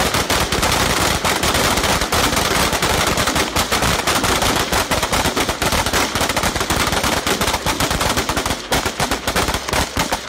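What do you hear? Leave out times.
Volley of gunfire from many AR-15 and AK-47 style rifles fired rapidly together by a line of shooters.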